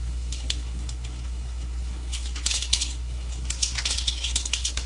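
Typing on a computer keyboard: a few scattered keystrokes at first, then a quicker run of keystrokes from about two seconds in, over a steady low hum.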